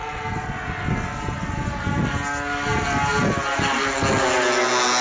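The twin 26cc CRRC petrol engines of a radio-controlled model aeroplane droning overhead, growing louder as it comes closer. There is a low gusty wind rumble on the microphone in the first few seconds.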